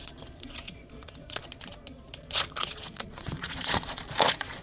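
Wrapper of a hockey card pack being torn open and crinkled by hand. It starts with a few scattered crackles and gets busier after about one and a half seconds.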